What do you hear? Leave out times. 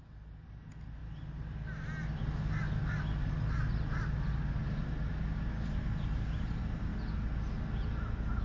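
A crow cawing in three runs of quickly repeated calls.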